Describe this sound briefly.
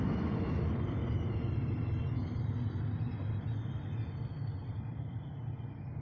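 Two coupled Italian electric locomotives, an FS E.652 and an E.405, passing through.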